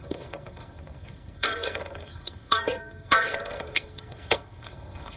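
Metal spatula stirring and scraping food in a metal wok, striking the pan with several short ringing clangs, loudest in the middle of the stretch.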